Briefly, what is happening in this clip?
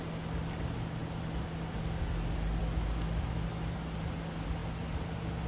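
A vehicle engine idles steadily with a low hum.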